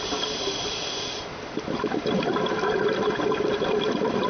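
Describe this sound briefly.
A scuba diver breathing through a regulator underwater.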